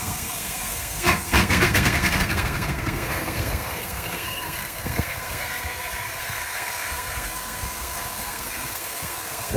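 Bulleid Merchant Navy class steam locomotive 35018 hissing steadily. A louder rush of steam comes about a second in and lasts a second or so, and another short surge comes near the end.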